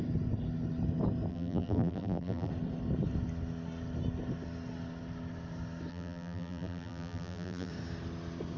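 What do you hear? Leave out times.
Yamaha 5 hp outboard motor on an inflatable boat running steadily at speed, the boat up on plane, with a steady engine drone.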